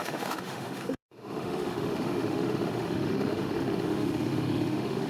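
A walleye splashing at the water's surface for about a second, then, after a sudden cut, a boat motor running steadily.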